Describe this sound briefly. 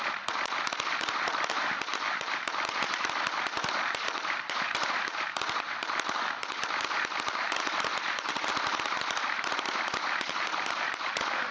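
A 1000-count string of firecrackers going off, a dense, unbroken rattle of rapid bangs.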